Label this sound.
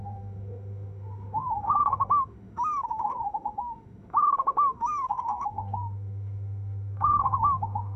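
zebra dove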